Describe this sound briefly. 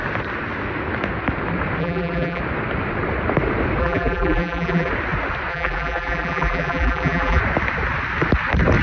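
Steady rush of water and wind noise while riding through a flooded street on two-wheelers.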